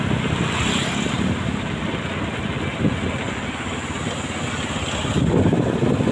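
Small motorcycle engine running while riding, with wind blowing on the microphone, growing louder near the end.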